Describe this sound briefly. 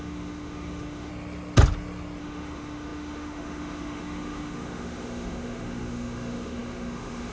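Outdoor unit of an air-conditioning heat pump in defrost mode, humming steadily with a few low, even tones.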